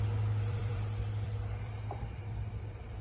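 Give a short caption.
Arriva Alstom Coradia LINT diesel railcar passing close by and pulling away: a rumble of wheels on rail and the underfloor diesel engine that swells to a peak and fades.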